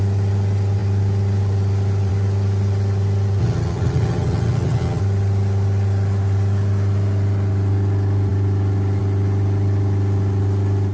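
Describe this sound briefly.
A longtail boat's engine runs steadily at cruising speed, a loud, constant drone heard from on board with water and wind hiss.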